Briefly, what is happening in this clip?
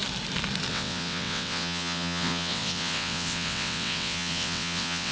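Butter sizzling steadily as it melts on a hot griddle, pushed around with a wooden stick.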